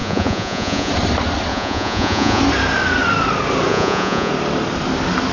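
A car engine running close by as the car moves slowly up to and across a railway level crossing. A falling whine passes through about two and a half seconds in.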